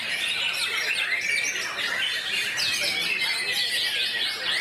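Several caged white-rumped shamas (murai batu) singing at once, a dense unbroken tangle of overlapping whistles, trills and chirps.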